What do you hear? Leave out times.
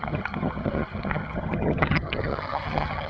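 Muffled underwater sound of sea water, heard with the microphone held below the surface: an irregular gurgling and sloshing with scattered knocks.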